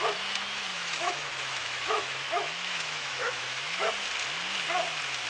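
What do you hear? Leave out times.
Wood chipper running with a steady roar of noise. Its engine pitch rises and falls over and over as it takes load. Short, sharp sounds come at irregular intervals throughout.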